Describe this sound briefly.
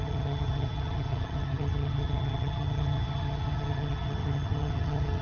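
Diesel-electric locomotive of SRT's QSY class running with a steady low engine rumble as it pulls its train slowly forward.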